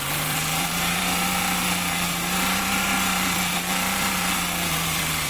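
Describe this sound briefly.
Maruti Alto 800's three-cylinder petrol engine running roughly with a misfire, its note rising and falling unevenly as the idle hunts.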